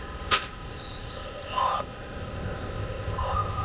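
A single sharp knock about half a second in, fitting a piece of fish set down in a clear plastic tray, over a low steady hum; two brief, faint high-pitched sounds follow.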